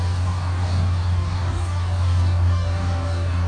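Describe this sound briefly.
Outdoor ambience.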